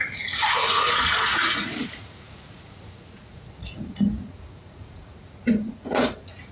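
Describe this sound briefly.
Two glasses of water poured into a hot aluminium pot of frying rice and beef, each a short hissing rush.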